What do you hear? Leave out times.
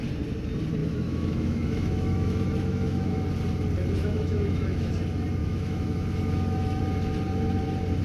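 Mercedes-Benz O-500U city bus's diesel engine pulling away.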